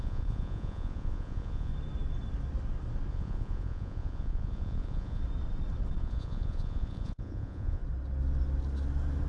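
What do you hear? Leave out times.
Engine and road noise inside a moving car.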